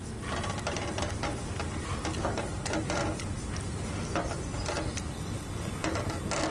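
Spatula and spoon stirring thick risotto in a stainless steel saucepan, scraping and clicking against the pan in an uneven rhythm, over a steady low rumble.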